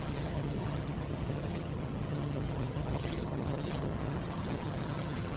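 Shallow surf foaming and washing in, with wind rumbling on the microphone.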